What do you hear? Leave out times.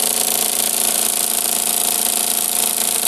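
Jensen No. 35 model steam engine running steadily under load, driving two small generators. It makes a steady mechanical whirr of several even tones under a constant high hiss.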